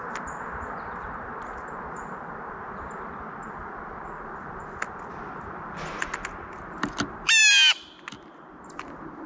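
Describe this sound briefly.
Blue jay giving harsh, loud calls.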